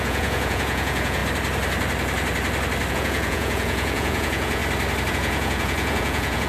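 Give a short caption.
Multicrop paddy-wheat thresher running steadily and loud, a dense rapid rattle over a steady low hum.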